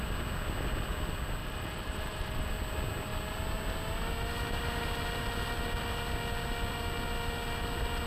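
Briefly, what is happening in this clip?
Hawksky RC plane's electric motor and propeller in flight, picked up by the onboard camera's microphone: a steady whine under rushing wind noise.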